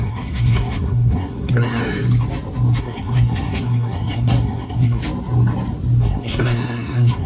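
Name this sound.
paintbrush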